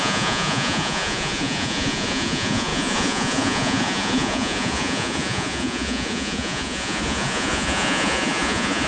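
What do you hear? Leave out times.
Several coupled DB Class 612 diesel multiple units approach and pass close by.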